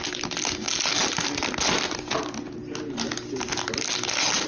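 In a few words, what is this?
card pack wrapper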